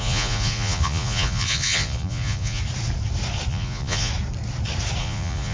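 Close handling noise of hands working a fishing rod, spinning reel and line: scratchy rustling and scraping with a few sharp clicks about one and a half seconds in, over a steady low rumble.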